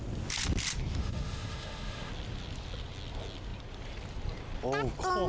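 Wind buffeting the microphone on a small fishing boat at sea, a steady low rumble. Two short, sharp hissing bursts come about half a second in, and a brief voice sounds near the end.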